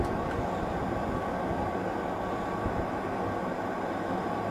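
Steady rumble of simulated jet engines and airflow from a Boeing 737 flight simulator at climb power just after takeoff, with one light click near the start.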